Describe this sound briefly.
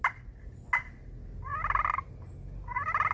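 Friction turkey pot call with an aluminum playing surface, worked with a snakewood-topped solid-acrylic striker.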